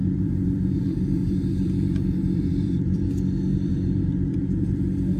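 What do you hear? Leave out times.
Steady low hum of an idling engine or motor, even and unchanging, with a few faint clicks now and then.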